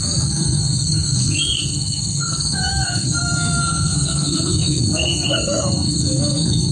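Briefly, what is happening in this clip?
Kutilang emas bulbul singing.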